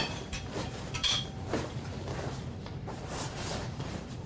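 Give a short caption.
A padded wheelchair backrest being fitted and strapped onto a wheelchair: scuffing and rustling of the back and its straps with scattered clicks.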